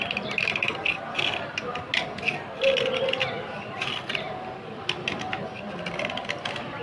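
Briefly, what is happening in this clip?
A small metal blade scraping a wet slate pencil, irregular short rasping scrapes and small clicks as the softened slate is shaved off.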